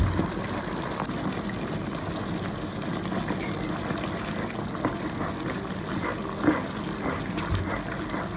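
Spatula stirring thick, wet cream sauce in a nonstick wok: soft squelching and sloshing over a steady hiss, with a few short scrapes or taps of the spatula against the pan.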